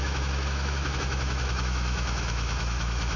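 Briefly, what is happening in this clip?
1948 Bedford truck's six-cylinder engine running on fuel poured from a bottle down the carburettor throat; it will not yet run off its tank, which the owner reckons must be full of water and old stale fuel.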